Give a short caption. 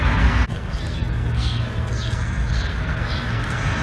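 Outdoor ambience: wind rumbling on the microphone with a steady rush of noise, and a few short bird chirps.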